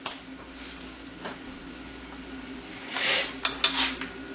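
Scattered metallic clinks and knocks as a rusty cast-iron pipe vise is handled and carried, with a brief rushing sound about three seconds in.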